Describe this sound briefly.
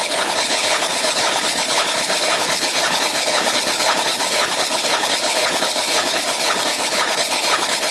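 Mitsubishi Triton's 4D56U 2.5-litre turbo diesel being turned over on its starter motor with the injectors out, for a compression test on cylinder two. The cranking starts abruptly and runs steady and even without firing.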